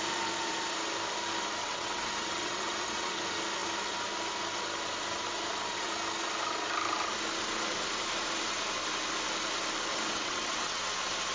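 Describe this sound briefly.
Electric power drill running steadily, driving a carbide end mill through a toolpost drill spindle as it mills a slot in 316 stainless steel bar. A steady motor whine with a high tone.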